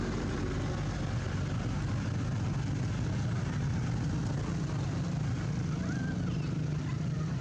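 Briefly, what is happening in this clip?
A steady low motor hum runs throughout, rising and falling gently in level.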